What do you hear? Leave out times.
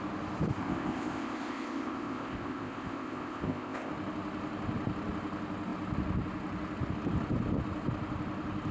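Idling engines of stationary emergency vehicles, a steady hum over a haze of rain noise with scattered small taps.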